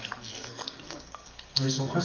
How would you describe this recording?
Fred Martin in the Kanal: 100 kg of clay serve as negative shape for a cast of peoples faces. More than 60 neighbours and friends came to have their face casted in plaster. Der Kanal, Weisestr. 59